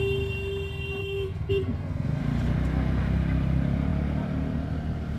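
A vehicle horn sounds one steady note for nearly two seconds, followed by a short toot. Under it and after it, a bus engine rumbles steadily, heard from inside the bus.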